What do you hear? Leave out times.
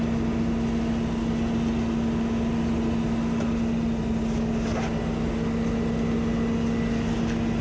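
Rollback tow truck's diesel engine running steadily close by.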